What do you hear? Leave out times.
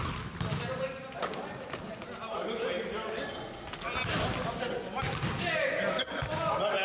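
Basketball bouncing on a hardwood gym floor, mixed with indistinct players' voices.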